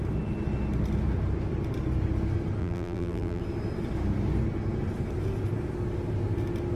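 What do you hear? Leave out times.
Autosan M10LF city bus's engine and drivetrain running as the bus drives, heard from inside the cabin, with a whine that rises and falls in pitch.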